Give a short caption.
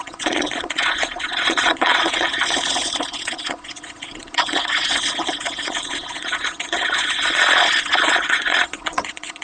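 Pencil rubbing and scratching on drawing paper in irregular, repeated shading strokes.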